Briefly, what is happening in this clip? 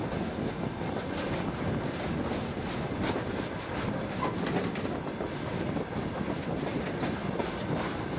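Freight train of covered boxcars rolling past close by.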